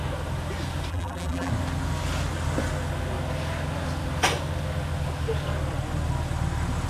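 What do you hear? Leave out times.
BMW 325 Cup race car's engine running steadily at low revs, with no revving.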